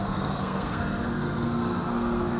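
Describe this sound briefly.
Cars passing on a wet road, their tyres hissing.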